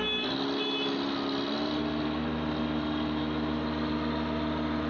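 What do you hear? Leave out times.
Diesel engine of a Venus 3.0 Ultra self-loading concrete mixer running steadily.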